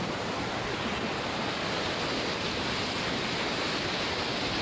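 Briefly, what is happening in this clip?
Whitewater rapids rushing, a steady, even noise of churning water.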